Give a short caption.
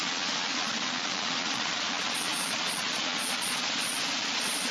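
Ocean surf breaking and foamy backwash rushing over the sand close by, a steady rushing hiss with little rise and fall.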